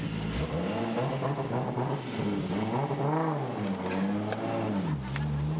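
Mk4 Toyota Supra's 2JZ inline-six engine revved several times, its pitch rising and falling, before settling to a steady note.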